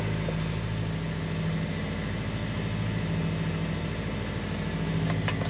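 A sailboat's engine running steadily under way, a constant low drone heard inside the cabin.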